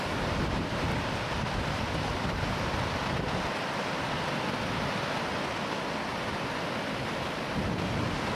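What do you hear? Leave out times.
Surf breaking on a sandy shore, a steady rush of waves, with wind buffeting the microphone.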